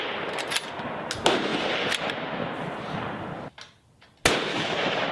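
A precision rifle fires one sharp shot about four and a half seconds in, followed by a long echo. Before it, the echo of the previous shot is still dying away, with a few sharp clicks in it.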